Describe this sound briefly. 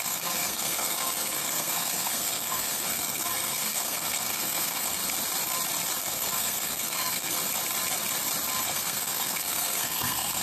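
3 kg Mill City drum coffee roaster running with a 1 kg batch of green coffee beans tumbling in its turning drum: a steady hissing rattle of beans over the machine's running noise.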